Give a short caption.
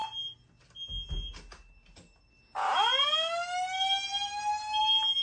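Fire alarm voice-evacuation speakers sounding the whoop tone.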